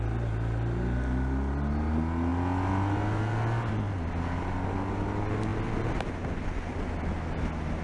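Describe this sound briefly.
BMW R1250R's 1254 cc boxer twin pulling hard under acceleration.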